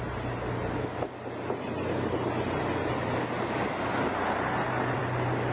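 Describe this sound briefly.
Kamioka Railway single-car diesel railcar passing close by.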